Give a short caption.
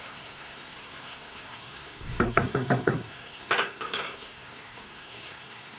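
Cauliflower florets sizzling steadily in a nonstick wok, just splashed with a little water.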